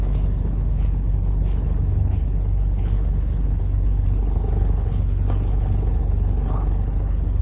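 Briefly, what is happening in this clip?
Cabin noise of a city bus on the move.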